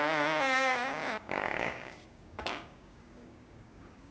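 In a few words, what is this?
fart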